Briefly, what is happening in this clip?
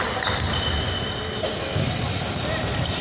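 Basketballs being dribbled on a hardwood gym floor, steady repeated bounces, with short high sneaker squeaks and voices in the background.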